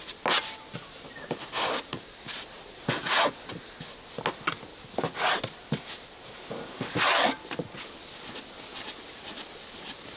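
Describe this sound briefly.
Kitchen work sounds: irregular sharp clicks and knocks with short scraping swishes, as utensils, dishes and wooden surfaces are handled.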